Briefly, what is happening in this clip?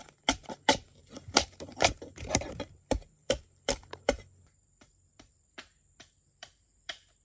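Machete chopping into a wooden log to hew it into shape.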